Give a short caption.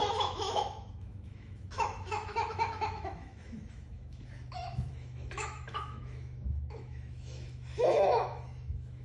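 Toddler laughing in a string of short bursts, about a dozen of them.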